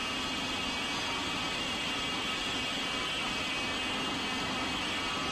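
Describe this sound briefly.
Mobile Dimension Saw portable sawmill running hard, its engine-driven circular blade cutting through a cedar log.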